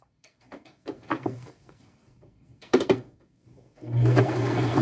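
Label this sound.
sewing machine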